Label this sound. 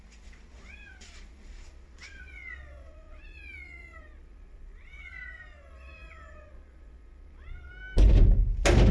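kitten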